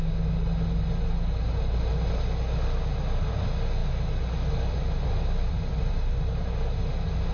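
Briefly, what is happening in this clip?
Steady low rumble of a car driving at low speed, engine and tyre noise heard from inside the cabin.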